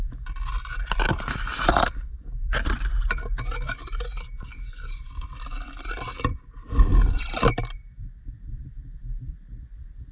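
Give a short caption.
Grass stems and leafy branches brushing and scraping against a GoPro camera as it is pushed through shoreline vegetation, with irregular handling knocks.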